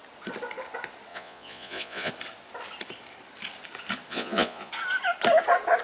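Kitchen knife cutting raw chicken on a wooden cutting board, with scattered sharp taps and knocks of the blade on the board. From about four and a half seconds in, domestic chickens cluck in a quick run of short calls.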